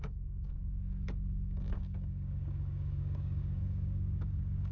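Nissan Skyline R34 GT-R's twin-turbo straight-six heard from inside the cabin while driving: a steady low engine drone mixed with road noise, with a few faint clicks.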